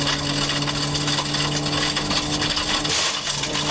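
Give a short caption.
Audi 80 rally car's engine heard from inside the stripped cabin, held high in the revs.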